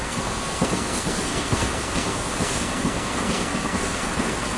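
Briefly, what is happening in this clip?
ICF passenger coaches running along the track.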